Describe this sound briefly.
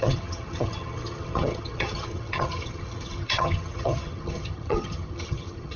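Wooden spatula stirring and tapping against a speckled enamel frying pan as diced onions and freshly added chopped tomatoes fry with a light sizzle.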